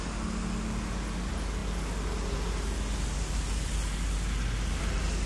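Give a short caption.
Road traffic on a rain-wet street.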